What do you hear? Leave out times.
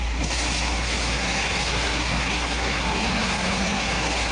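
Concrete pump's engine running with a low rumble.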